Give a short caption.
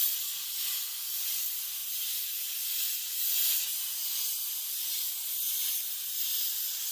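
CNC plasma cutting torch cutting metal plate.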